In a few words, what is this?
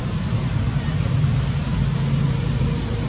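bird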